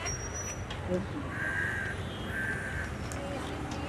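Two half-second bird calls about a second apart, over faint street noise and distant voices.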